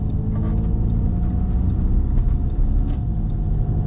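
Steady low rumble of a vehicle in motion, with a couple of faint steady tones and light ticks over it.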